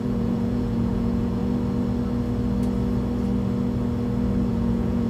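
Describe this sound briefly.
Steady electrical mains hum, a low drone made of several unchanging pitches over faint hiss.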